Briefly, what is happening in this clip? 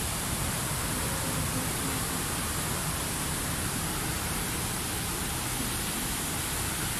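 Water rushing steadily over low concrete weirs in a river, an even hiss.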